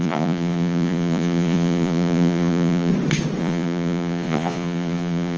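A few sharp clacks of wood and stone being set down on a small stone fire hearth, the loudest about three seconds in, over a steady low rushing background.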